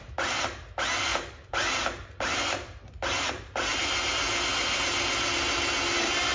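Cordless drill boring out a broken 8 mm exhaust stud in a VW 1600 dual-port cylinder head with a larger bit. It runs in short trigger bursts, about two a second, then is held on steadily from about three and a half seconds in.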